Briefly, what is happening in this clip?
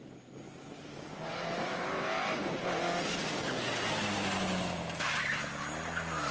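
Rally cars at full attack, one after another, among them a Volkswagen Golf Mk2 and a Peugeot 208. Each engine revs hard through quick gear changes, its pitch climbing and dropping as the car goes by. Tyres scrabble and gravel sprays where a car cuts the corner.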